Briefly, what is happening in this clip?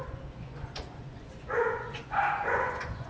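A dog barking repeatedly in several runs of short barks, over a low steady hum.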